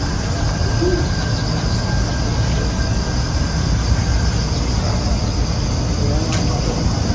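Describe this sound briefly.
Insects chirring steadily in high tones over a low outdoor background rumble.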